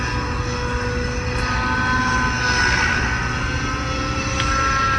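Model helicopter engine and rotor running in flight, a steady whine and hum that wavers slightly in pitch as the helicopter flies a steeply banked manoeuvre.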